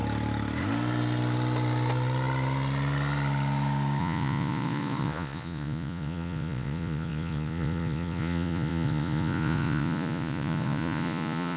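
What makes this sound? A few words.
UTV engine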